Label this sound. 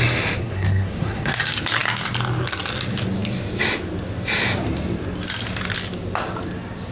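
spray paint can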